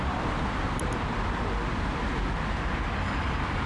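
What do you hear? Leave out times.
Steady city street traffic: motor vehicles running and passing in a continuous low hum.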